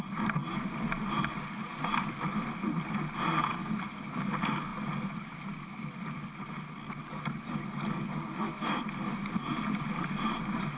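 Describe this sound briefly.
Water rushing past the hull of a Fireball sailing dinghy planing through chop, mixed with wind on the microphone: a continuous rush that surges and dips as the boat hits the waves, with spray splashing over the deck.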